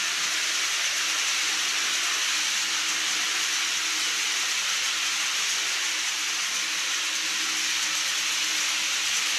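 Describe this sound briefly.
TOMIX N-gauge model train running on plastic track.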